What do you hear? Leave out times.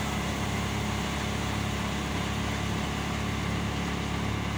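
Mechanical threshing machine running steadily, a constant engine drone as mustard plants are threshed.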